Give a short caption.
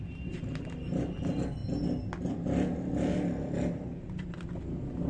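Glossy magazine pages handled and turned by hand.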